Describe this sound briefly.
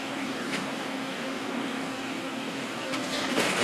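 Volvo excavator's diesel engine running steadily, its hum stepping up and down in pitch as the hydraulics work the boom and bucket.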